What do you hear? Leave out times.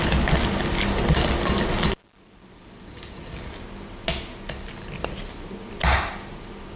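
Short stretches of kitchen sounds: clicking, scraping and stirring of batter in a glass mixing bowl, with a few single knocks.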